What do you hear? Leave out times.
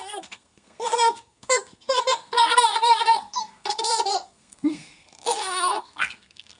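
A baby laughing in a string of short, high-pitched bursts of giggles.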